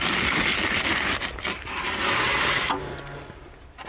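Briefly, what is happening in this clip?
Hand trowel scraping and rubbing over wet concrete in a wall-capping form, smoothing the surface as the water comes to the top. A few short strokes, a long stretch of continuous rubbing.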